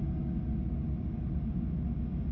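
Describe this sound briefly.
Inside the cabin of a Boeing 737-800 taxiing: a steady low rumble from its CFM56 engines and the airflow, with a faint steady whine above it.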